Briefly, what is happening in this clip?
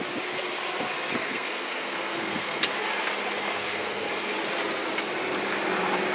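Jeep engine running at low speed as it crawls over dirt and slickrock.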